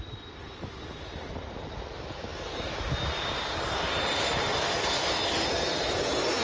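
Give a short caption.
Fixed-wing aircraft engines passing close by, swelling to a peak and fading with a falling whine.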